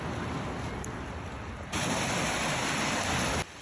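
Steady rushing noise with no pitch. It jumps much louder for under two seconds in the middle, starting and stopping abruptly.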